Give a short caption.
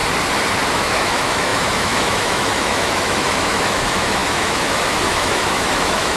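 River water rushing steadily over rocks and shallow rapids.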